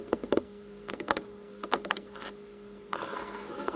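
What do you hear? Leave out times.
ASMR fingernail tapping: quick clusters of light clicks.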